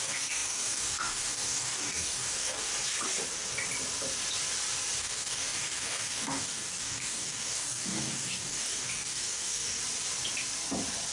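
Chopped vegetables sizzling in oil in a frying pan on the gas stove, with a wooden spoon scraping and clicking against the pan as they are stirred.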